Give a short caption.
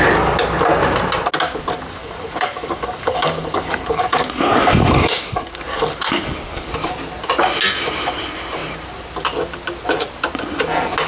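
Irregular clicks and small metallic taps of a screwdriver turning the terminal screws of a hot tub GFCI breaker as wires are seated and tightened.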